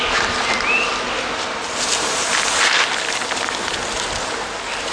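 Rustling, shuffling handling noise and footsteps around an opened honeybee hive, loudest about three seconds in, with faint bee buzzing and a short chirp about a second in.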